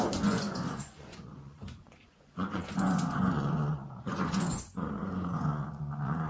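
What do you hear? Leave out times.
Cavalier King Charles spaniel growling in long, low bouts while tugging at a plush toy in a tug-of-war with another dog.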